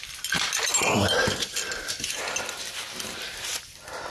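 A man grunting and breathing hard with effort as he climbs over rock, with sharp scrapes and clicks of hands, shoes and gear on the rock. The effort sounds and scraping are loudest about a second in, then trail off into softer rustling.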